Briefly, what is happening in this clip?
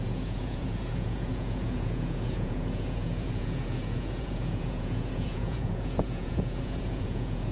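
Double-head 130 W CO2 laser cutter running as it cuts PVC tarpaulin.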